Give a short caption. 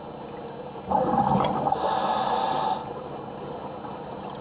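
Scuba diver breathing through a regulator underwater: several breaths, each a hiss of inhaled air and a rush of exhaled bubbles.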